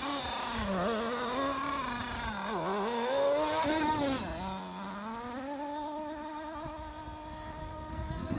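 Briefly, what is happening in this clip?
CMB .45 two-stroke glow (nitro) engine with tuned pipe in an RC outrigger racing boat. It runs at a steady high idle.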